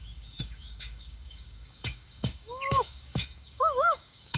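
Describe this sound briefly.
Knife blade cutting the rind off a sugarcane stalk in short downward strokes, making a series of sharp, separate clicks and scrapes.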